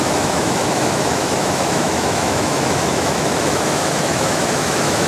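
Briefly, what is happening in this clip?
Steady rush of churning seawater in a cruise ship's wake, a constant hiss with no let-up.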